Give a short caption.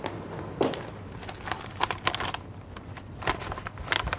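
Sheets of paper rustling as the pages of a stapled contract are handled and leafed through, in several short bursts.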